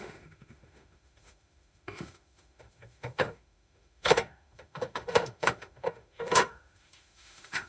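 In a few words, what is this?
handling noise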